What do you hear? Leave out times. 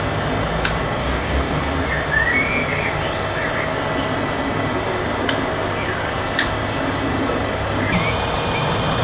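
Black redstart nestlings begging.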